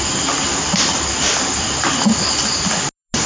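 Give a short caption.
Rabbits feeding at a plastic tray on a tile floor.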